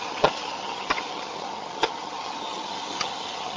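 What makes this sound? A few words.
hoe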